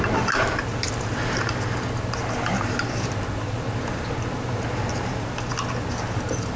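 Scattered small clicks and ticks of a paperclip wire and a Zippo lighter case being handled and bent by hand, the sharpest click about half a second in, over a faint steady low hum.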